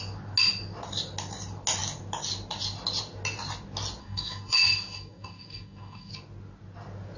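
Metal spoon scraping and tapping against a small ceramic bowl as brown sugar is knocked out of it, a run of light clinks with one sharp, loud clink about four and a half seconds in and a last one near the end.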